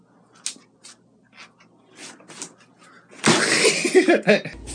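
A sudden thump about three and a half seconds in as a puppy falls off a bed into a plastic laundry basket. It is followed by about a second of short voice sounds. Before the fall there are only a few faint taps.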